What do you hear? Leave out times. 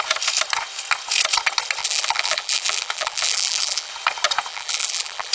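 Crinkling and tearing of the plastic wrap on toilet paper and paper towel packs, with light taps and clicks as the rolls are set on a cabinet shelf.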